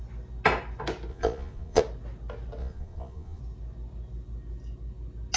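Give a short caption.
Metal ladle knocking against a glass jar and drinking glasses as fruit punch is ladled out.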